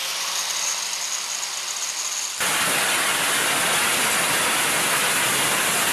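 Handheld angle grinder whining as it winds up to speed, then cutting into tack-welded sheet-metal tin work. About two and a half seconds in, the sound jumps to a much louder, harsh, steady grinding as the disc bites the seam.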